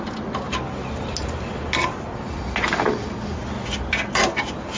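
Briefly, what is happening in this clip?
Small metallic clicks and clinks of hand tools as an M5 tap and tap wrench are worked and handled at a metal lathe. The clicks are scattered.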